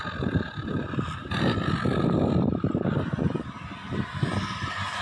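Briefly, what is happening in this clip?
Engines of off-road 4x4 vehicles running and revving as they climb over a dirt mound. The sound is loud and dense, easing off briefly a few times.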